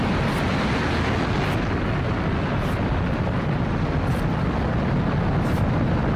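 Space Shuttle launch just after booster ignition: a loud, steady rocket-engine rumble with crackle.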